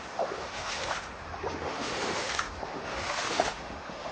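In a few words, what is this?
wading footsteps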